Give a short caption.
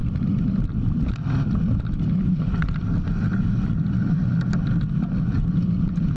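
Mountain bike riding over a dirt trail, heard from a camera mounted on the bike: a steady low rumble from the knobby tyres rolling, rising and falling in pitch with speed, with frequent sharp rattles and knocks from bumps.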